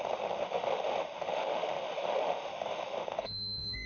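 Television static, a steady crackling hiss, that cuts off about three and a half seconds in and gives way to a steady high-pitched test-pattern tone.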